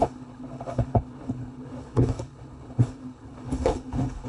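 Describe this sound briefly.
Small screwdriver prying at the plastic housing of a CAS3 key-control module: irregular sharp clicks and scrapes as the tip works along the seam and the case latches give, with a few louder snaps.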